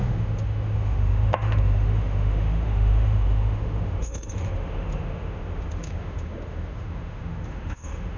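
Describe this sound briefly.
Small metal parts of a motorcycle cylinder head clinking and tapping now and then as the rocker arm and its pin are worked out by hand.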